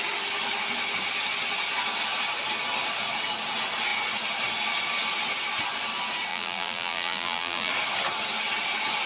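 Large sawmill band saw running steadily while its blade rips a log lengthwise into boards: a constant high hiss with a steady high-pitched tone.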